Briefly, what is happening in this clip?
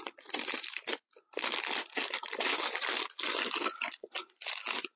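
Packing wrapping being crinkled, crumpled and torn away by hand as a rifle is unwrapped: a string of irregular rustling bursts with short pauses between them.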